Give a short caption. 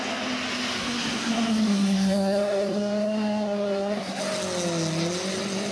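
Race car engine at high revs, its pitch climbing and dropping again and again through gear changes and lifts off the throttle.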